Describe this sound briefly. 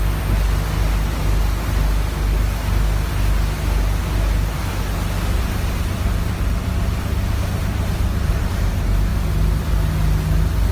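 The engine of the small ferry Funauki-maru running under way: a deep, steady drone with a pulsing beat.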